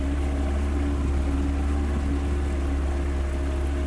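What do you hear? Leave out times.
Small boat's outboard motor running steadily under way, with the wake rushing.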